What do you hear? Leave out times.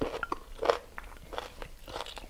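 Close-miked chewing and crunching of stir-fried chicken gizzard, the gizzard firm and crunchy, with many small crackles as it is bitten.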